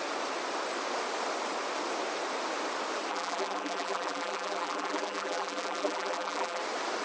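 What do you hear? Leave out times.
Whitewater of a river standing wave rushing steadily.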